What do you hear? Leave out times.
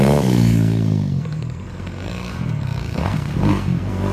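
Small single-cylinder pit bike engine revving up and dropping off again and again as it is ridden hard around a dirt track, its pitch climbing and falling with each burst of throttle.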